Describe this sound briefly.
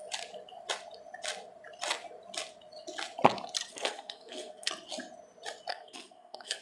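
Close-miked eating of pani puri: crisp puri shells crunching and being chewed, with wet slurping and dripping of the spiced water in bursts.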